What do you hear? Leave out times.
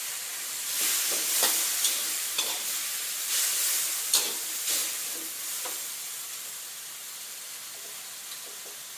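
Chinese kale and pork stir-frying in a hot wok, sizzling steadily while a metal spatula stirs and scrapes against the pan with sharp clinks.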